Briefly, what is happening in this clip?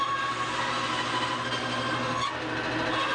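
Bandsaw running and cutting through a block of hard maple, a steady sawing sound.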